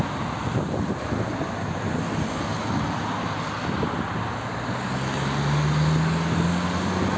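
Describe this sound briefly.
Road traffic on a wet road: a steady rush of tyre noise and engines.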